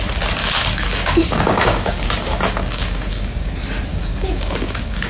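Crackers being crunched as they are eaten and a plastic snack bag rustling: a string of small crisp clicks and crackles, with a couple of brief soft vocal sounds.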